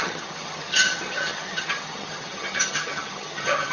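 A few light metallic clicks as a small steel E-ring is pressed and fumbled onto the groove of a telescope mount's tension rod, the sharpest about a second in with a brief ring, a quick pair near three seconds and a cluster near the end. The ring is a fiddly fit and has not yet snapped into place.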